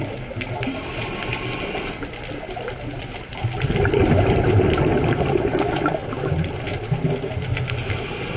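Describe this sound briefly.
Scuba diver breathing through a regulator, heard underwater.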